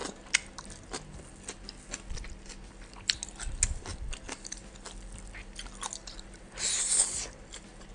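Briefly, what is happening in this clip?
Close-miked chewing of squid in sambal matah and greens: wet mouth sounds and many small clicks.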